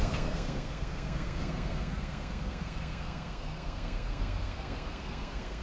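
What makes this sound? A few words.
background noise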